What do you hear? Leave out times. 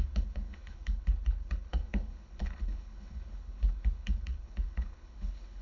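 Light, irregular clicks and taps of small 3D-printed plastic parts being handled and pressed together on a work table while a piece is glued in place.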